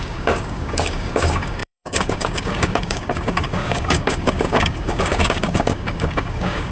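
Thick, soft soap paste being stirred and mashed by hand in a metal bowl: irregular wet clicks and taps, with flour worked in so the batch that failed to set will hold together. The sound cuts out briefly twice.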